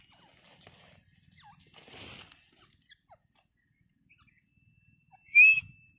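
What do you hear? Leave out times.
Grey francolin calling.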